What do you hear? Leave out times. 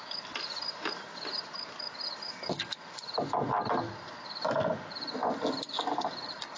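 An insect chirping in a steady, rapid pulse, over scattered knocks and clatter.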